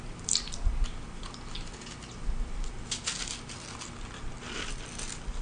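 A person biting into and chewing a baked Pillsbury Cinnamon Toast Crunch cookie, close to the microphone: short crunching crackles about half a second in, again around three seconds in, and near the end.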